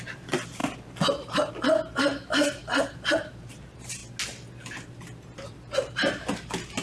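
A person's quick barefoot footwork on training mats with breathing, in short strokes about three a second. There are two runs, the first louder, with a quieter stretch between.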